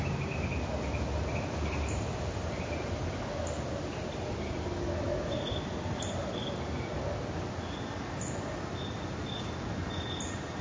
Soundscapes > Nature
outdoor ambience (birds, wind, dogs)
soft backyard ambiance, birds chirping, wind sounds, random neighborhood sounds. recorded from a phone, from a backyard.
ambiance, backyard, birds, field-recording